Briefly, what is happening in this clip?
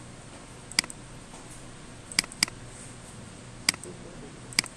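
Computer mouse clicking.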